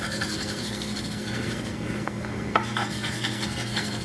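White chalk scratching on a chalkboard as a zigzag line is drawn in quick back-and-forth strokes; soft and raspy.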